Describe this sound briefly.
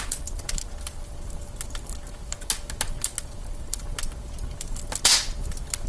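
Douglas fir logs burning in a fireplace, crackling with sharp, irregular pops over a low hiss of flame.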